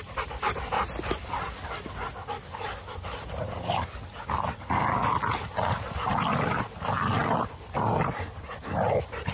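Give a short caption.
Dogs panting and scuffling as they play-wrestle in grass, in irregular bursts.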